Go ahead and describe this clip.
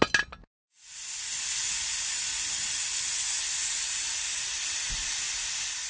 Dropping a smoke bomb on the ground
Mixed together from these three sounds:
grenade, smoke-bomb, smoke, bomb, knockout-gas, leak, smoke-grenade